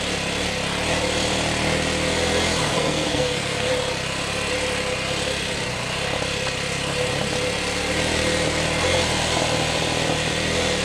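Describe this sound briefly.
Chinese TDR 300 dirt bike engine running under a rider on a rough single track, its pitch rising and falling in steps as the throttle changes. Wind and ground noise sit over it, and a steady whine runs underneath.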